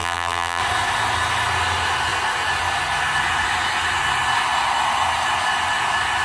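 Handheld heat gun running steadily, a continuous blowing rush with a faint steady whine, heat-setting wet airbrushed paint on a lure.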